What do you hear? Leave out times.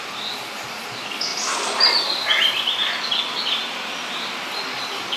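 Small birds chirping and singing in short bursts now and then, over a steady background hiss.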